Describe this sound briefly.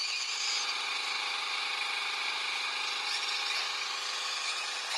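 Off-road 1/8-scale RC racing car's motor whining at high revs, its pitch rising and falling as it throttles up and backs off around the track over a steady drone.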